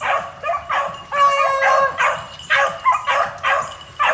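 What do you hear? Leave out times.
A pack of beagles baying in bursts of overlapping calls, several dogs giving voice at once.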